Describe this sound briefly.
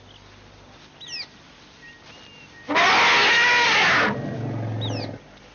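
Lions roaring and snarling in several loud, rough bursts.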